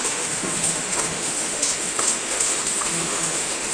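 Steady hiss of rain falling, with a few faint taps scattered through it.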